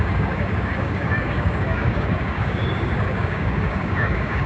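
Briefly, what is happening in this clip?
Busy road traffic: a steady wash of engine and road noise, with indistinct voices in the background.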